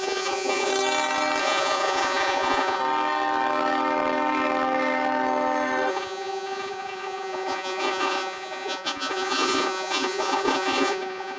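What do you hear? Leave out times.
Several truck horns blowing long, overlapping multi-note chords as a convoy of trucks passes. One note is held through most of it while others start and stop.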